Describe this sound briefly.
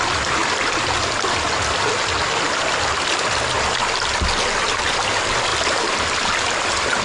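Shallow stream water running and sloshing as a large wooden gold pan is swirled and dipped in it to wash the concentrate.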